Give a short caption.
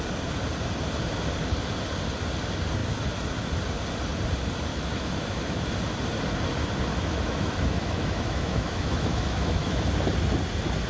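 Steady road and engine noise of a Mitsubishi Pajero Full driving at speed on a highway.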